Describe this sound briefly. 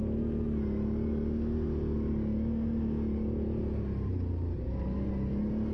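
Can-Am Renegade 800 ATV's V-twin engine running under load on a trail, its revs rising and falling again and again as the throttle is worked.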